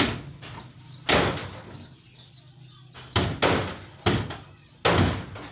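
Hand hammer striking steel at the rear of a light truck being stripped for parts: about seven sharp, unevenly spaced blows, each with a short metallic ring, two of them in quick succession a little past the middle. A faint steady low hum sits underneath in the first half.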